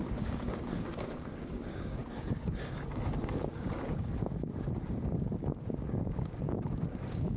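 Wind buffeting the camera microphone over the continuous rumble of a mountain bike's tyres rolling fast on a loose, dusty gravel trail, with frequent small knocks and clicks from the bike and stones.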